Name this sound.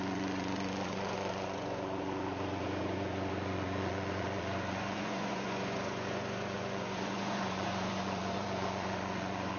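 lawn mower engine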